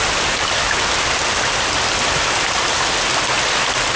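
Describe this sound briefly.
Steady recorded rain soundscape: an even hiss of falling rain with scattered single drops ticking through it.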